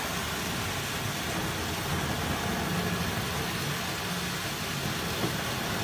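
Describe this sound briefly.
Wood crusher running steadily while chipping wooden pallets, with a continuous hiss of wood chips pouring off its discharge conveyor onto a pile.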